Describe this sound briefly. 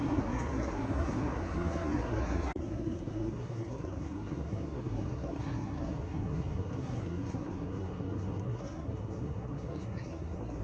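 Busy city street ambience.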